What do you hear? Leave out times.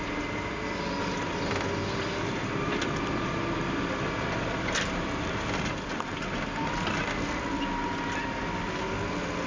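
Caterpillar IT28 wheel loader's diesel engine and hydraulics running steadily under load, heard from inside the cab, with whining tones that rise and fall as the engine speed and hydraulic load change.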